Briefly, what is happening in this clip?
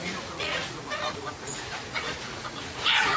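Chickens clucking in short calls.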